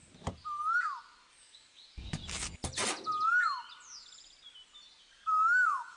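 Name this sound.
toy tractor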